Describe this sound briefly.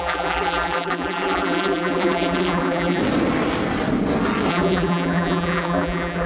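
Jet aircraft flying over.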